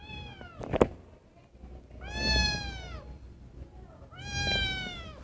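Young ginger kitten meowing three times, about two seconds apart, each a long call that rises and then falls in pitch: the crying of a kitten left on its own. A sharp click sounds right at the end of the first meow.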